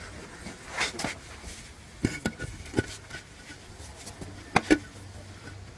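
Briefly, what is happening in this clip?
Heavy stones being set and shifted onto a stone frame: about six sharp knocks of rock on rock, with scraping between them.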